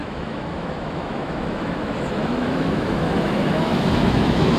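Sea waves breaking and surf washing against a wooden jetty, the rush of water building through the second half.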